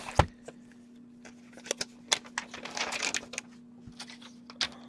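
Plastic poly mailer rustling and crinkling as it is handled, with a knock about half a second in and scattered light clicks. A faint steady hum sits underneath.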